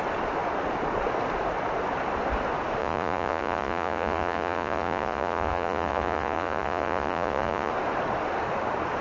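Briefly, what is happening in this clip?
Steady rushing of flowing river water: an even hiss that holds the same level throughout.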